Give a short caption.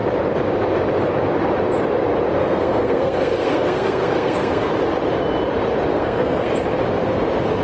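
Freight train of autorack cars rolling past at steady speed: a continuous rumble of wheels on rail.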